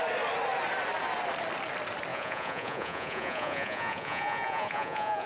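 A crowd of baseball spectators and players shouting and calling out over one another. Many voices overlap, and no single speaker stands out.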